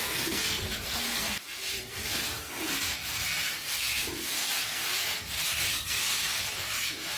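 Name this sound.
broom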